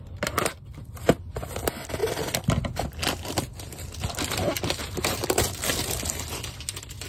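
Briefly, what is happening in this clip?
A 2024 Topps Baseball blaster box being torn open by hand: its wrapping crinkled and ripped and the cardboard flap pulled, with scrapes and sharp taps as the box is handled.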